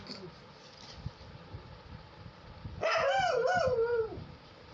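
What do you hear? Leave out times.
Pug puppy yapping in play.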